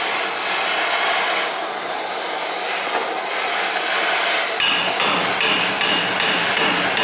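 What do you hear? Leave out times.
Handheld gas torch hissing steadily as it heats a seized, rusted brake drum.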